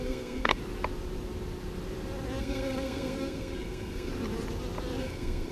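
Honeybees buzzing as they fly in and out at the hive entrance, a steady hum with a few bees passing close, and two sharp ticks about half a second in.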